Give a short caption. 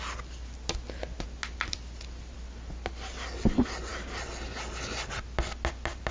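A pen writing on a small pad held close to the microphone: short scratchy strokes.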